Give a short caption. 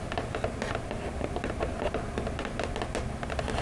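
Long fingernails scratching slowly and tapping on a cardboard box, with many sharp, irregular taps.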